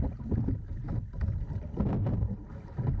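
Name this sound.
rowing boat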